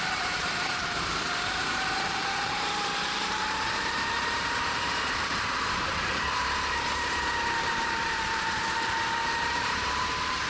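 Single-cylinder Honda GX270 four-stroke racing-kart engine running hard. Its pitch dips briefly at the start, then rises steadily for several seconds as the kart accelerates, and levels off with small dips, over a steady rushing hiss.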